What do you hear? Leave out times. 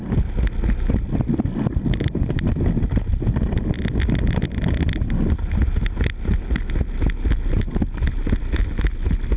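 Toboggan sled running down a stainless steel slide trough.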